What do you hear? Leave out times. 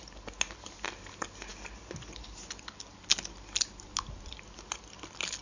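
Close-miked biting and chewing of a white-chocolate-coated ice cream bar: the thin chocolate shell cracks in sharp, irregular crackles, with soft chewing and mouth sounds between them.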